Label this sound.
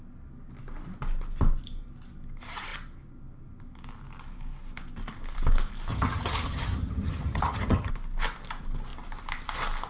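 card pack wrapper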